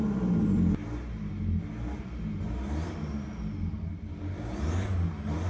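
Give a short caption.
A 2019 Ford Ranger Raptor's 2.0-litre bi-turbo diesel four-cylinder with a turboback exhaust, revved again and again at a standstill, each rev climbing to about 3000 rpm and falling back to idle.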